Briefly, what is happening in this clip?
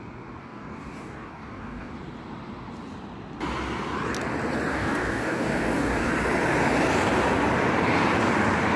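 Road traffic on a wet road.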